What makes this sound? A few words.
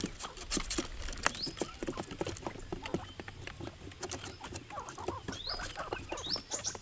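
quail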